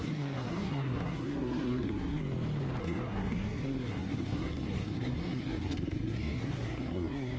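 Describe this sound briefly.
450cc four-stroke motocross bike engine heard from onboard, revving up and dropping back over and over as the rider works the throttle and gears.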